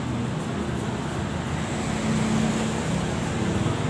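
Steady low mechanical hum and background noise, with a faint held tone partway through.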